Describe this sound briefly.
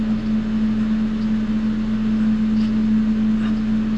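A steady low hum, with faint, scattered small clicks and scrapes of a sculpting tool working oil-based modelling clay.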